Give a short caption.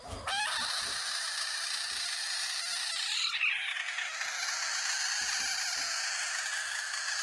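A frog giving a long, loud, harsh defensive scream after being poked on the head, its mouth held wide open.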